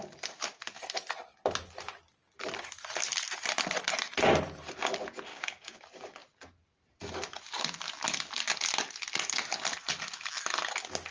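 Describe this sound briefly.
Plastic wrappers of Treat Jim Jam biscuit packets crinkling in repeated bursts, with short pauses, as the packets are handled and laid in rows.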